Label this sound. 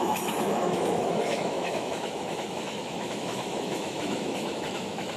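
freight train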